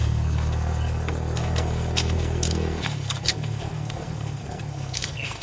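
Sharp snaps and crackles of Bauhinia flower stalks being broken off by hand and of dry leaves underfoot, a few scattered clicks. Beneath them runs a low steady hum that drops off about two and a half seconds in.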